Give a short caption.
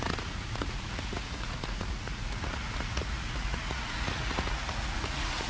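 Steady rain falling, with many small raindrop ticks through an even hiss.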